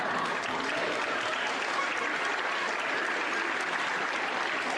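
An audience applauding steadily in a hall, many hands clapping together.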